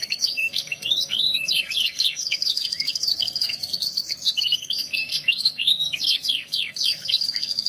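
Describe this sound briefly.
Two domestic canaries singing together, an unbroken stream of fast, high-pitched rolling trills and chirps.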